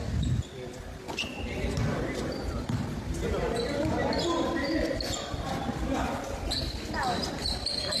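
A basketball bouncing on a gym court during a game: irregular, scattered thuds, with spectators' voices chattering underneath.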